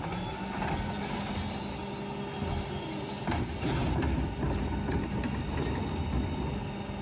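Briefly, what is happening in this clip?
New Way rear-loader recycling truck idling steadily while carts are tipped into its hopper.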